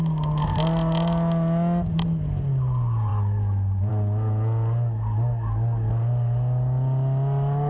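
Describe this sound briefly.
Mazda Miata's four-cylinder engine heard from inside the cabin during an autocross run, revs climbing and dropping again and again as the car accelerates and lifts between cones.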